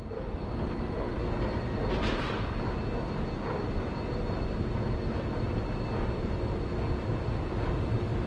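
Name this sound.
ambient noise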